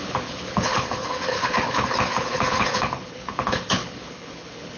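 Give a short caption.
A spoon stirring and scraping through sizzling food in a cooking pot, working in a spoonful of beef bouillon paste, with frequent clinks against the pot.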